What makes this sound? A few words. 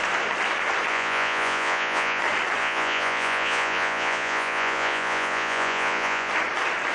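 applause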